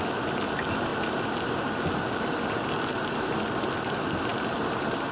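Saucepan of water at a rolling boil on a gas burner, bubbling steadily.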